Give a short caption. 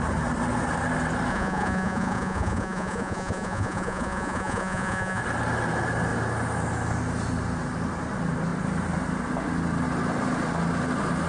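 Voyager diesel multiple units running through the station with their underfloor diesel engines sounding a steady drone, the engine note stepping up and down in pitch.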